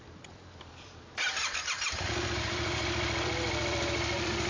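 2015 Yamaha MT-07's 689 cc parallel-twin engine started on the electric starter: a short whirring crank about one and a half seconds in, catching about half a second later and settling into a steady idle.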